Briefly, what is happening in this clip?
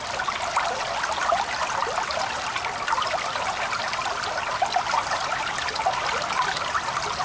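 A stream of water flowing steadily, with constant small splashes and no break.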